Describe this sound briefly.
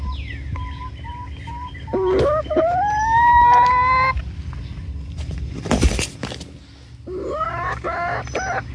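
19-week-old chickens calling.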